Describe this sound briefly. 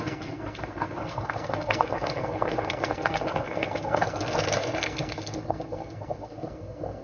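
A pot of pepper soup bubbling on the stove as a thick green purée of spinach and scent leaf is poured in from a metal bowl.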